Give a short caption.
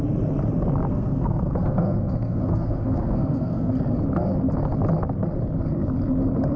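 Steady, loud rumble of a ride over a dirt trail: wind buffeting the camera's microphone and tyres rolling over rough dirt, with small irregular jolts.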